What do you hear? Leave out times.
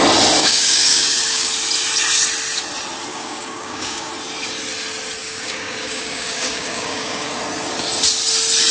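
Vacuum cleaner running with a steady motor whine and rushing air, clearing loose swarf and debris from the opened lathe headstock.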